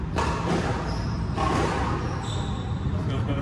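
Squash rally: two sharp smacks of the ball, about a second apart, echoing around the enclosed court, with short high squeaks of shoes on the wooden floor.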